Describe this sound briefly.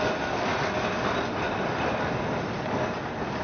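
Blackpool double-deck electric tram No. 707 running along street track, its wheels rumbling and clattering over the rails.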